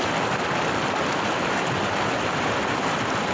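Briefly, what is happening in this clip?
A fast mountain stream rushing over rocks and through white-water rapids.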